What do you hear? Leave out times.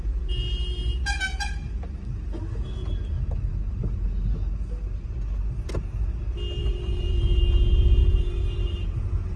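Steady low rumble of a car's engine and road noise heard from inside the cabin while driving. Vehicle horns cut through it.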